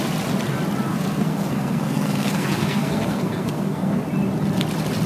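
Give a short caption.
A boat's engine drones steadily and low under a rush of wind and water noise.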